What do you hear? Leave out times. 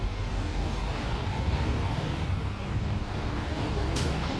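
Diesel engines of loaded logging trucks pulling long logs, running under load with the engine note rising several times as they accelerate through the gears.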